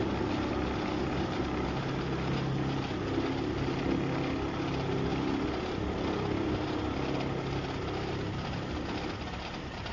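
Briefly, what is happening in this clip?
Metal lathe running, a steady mechanical clatter and hum.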